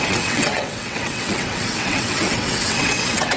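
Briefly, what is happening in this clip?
Corrugated box-making machinery running: sheet feeder and conveyor giving a steady mechanical clatter with frequent irregular knocks and a hiss.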